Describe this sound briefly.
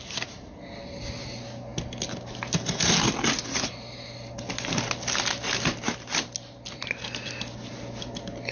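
Cardboard shipping box being cut and pulled open with a box cutter: irregular scraping and clicking, packing tape tearing and cardboard crinkling.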